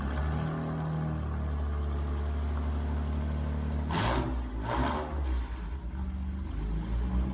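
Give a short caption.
BMW F82 M4's twin-turbo straight-six running through an Armytrix valvetronic exhaust, idling with a low steady burble and blipped a few times.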